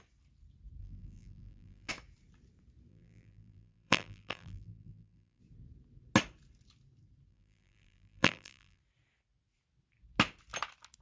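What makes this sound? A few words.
pickaxe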